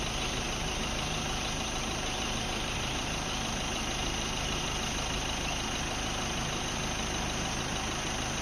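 A stopped vehicle's engine idling steadily.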